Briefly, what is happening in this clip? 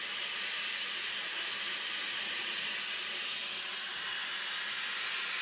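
Oxy-fuel cutting torch hissing steadily as it cuts through steel.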